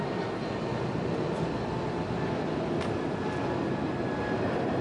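Boeing 777 jet engines at takeoff power as the airliner climbs out: a loud, steady, even roar with faint steady whining tones. A faint click about three seconds in.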